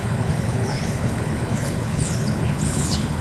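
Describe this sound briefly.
Outdoor ambience: a steady low background rumble.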